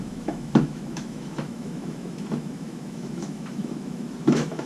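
Cardboard board-game box handled on a wooden table while its lid is worked off: light rustling with a few short knocks, the loudest about four and a half seconds in.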